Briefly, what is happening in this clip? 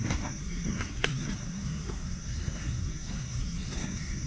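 Footsteps crunching irregularly on a dirt and stone jungle trail, over a steady high-pitched buzz of insects.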